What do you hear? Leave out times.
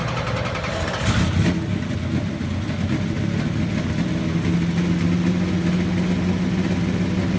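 NASCAR Cup race car's V8 engine running at idle.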